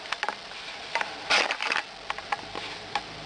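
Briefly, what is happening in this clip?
Pet prairie dog calling with its mouth wide open: a string of short, sharp chirps at irregular intervals.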